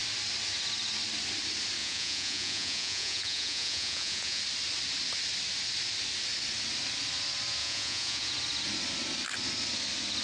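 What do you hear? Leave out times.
Steady, high insect chorus in a rural summer field.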